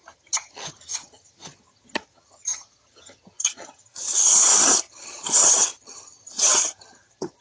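Close-miked eating of rice vermicelli noodles: wet chewing and small mouth clicks, then about halfway through three loud slurps, roughly a second apart, as a mouthful of noodles is sucked in, followed by more chewing.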